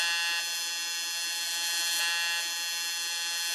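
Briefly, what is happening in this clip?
AC TIG welding arc on aluminium.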